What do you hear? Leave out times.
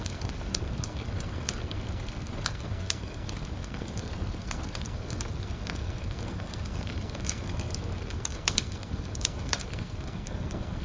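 Crackling wood fire with irregular sharp pops over the steady hiss of light rain.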